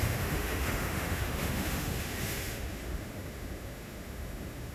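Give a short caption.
Ocean surf breaking and washing over a rocky shore.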